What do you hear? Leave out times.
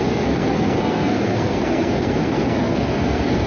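Steady rushing noise of sea surf breaking on a sandy shore, even and unbroken, with a deep rumble underneath.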